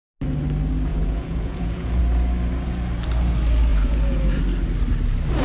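A car's engine and road noise heard inside the cabin: a steady low hum that begins after a brief silence. Near the end comes a short, louder whoosh, an edit transition effect.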